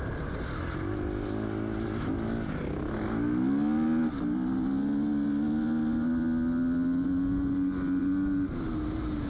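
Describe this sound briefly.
Enduro dirt bike engine revving hard and easing off over and over as the throttle is worked, its pitch climbing and falling with a couple of sudden drops when the throttle is shut.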